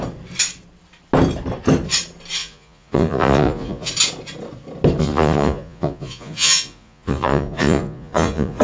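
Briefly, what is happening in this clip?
All-metal Jorgensen F-clamps clinking and clanking as they are hung one by one on a wall rack. The sound is a string of sharp metal knocks with short ringing, coming in quick clusters separated by brief pauses.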